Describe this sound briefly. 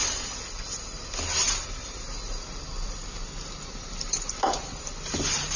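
Hands working wet flour and mashed bathua greens into dough in a steel bowl: faint squishing and rustling.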